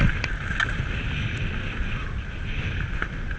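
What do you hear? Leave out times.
Specialized Kenevo electric mountain bike riding fast down a gravel trail: tyres rumbling over the surface and wind on the microphone, with a steady high-pitched whine. Sharp knocks and rattles come as the bike hits bumps.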